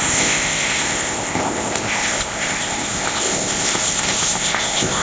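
Steady background hiss with a faint, high-pitched whine running through it, and no distinct tool sounds.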